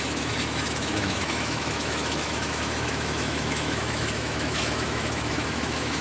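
A motor running steadily with a low hum, under a constant hiss.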